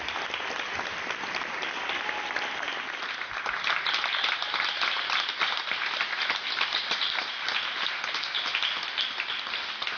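Audience applauding, a dense patter of many hands clapping that grows louder about three and a half seconds in.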